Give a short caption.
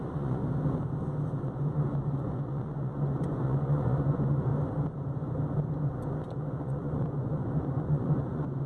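Steady low drone of a car's engine and tyres heard from inside the cabin while driving up a winding road.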